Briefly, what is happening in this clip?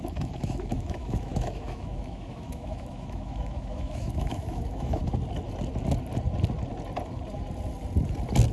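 Bicycle riding along a dirt trail: steady tyre noise and a low rumble.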